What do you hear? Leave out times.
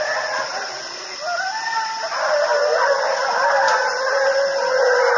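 A pack of foxhounds baying together, many overlapping howling voices.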